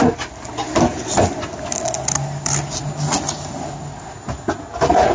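A skateboard pushed off and rolling away across concrete: a run of separate clicks and knocks, the sharpest one near the end.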